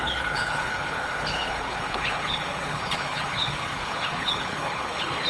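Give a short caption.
Maryland MTA light rail train rolling slowly toward and past the listener with a low rumble.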